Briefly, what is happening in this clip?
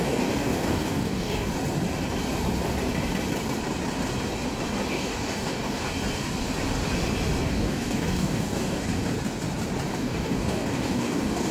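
Empty steel coal hopper cars of a freight train rolling past at close range: a steady, loud noise of steel wheels running on the rails.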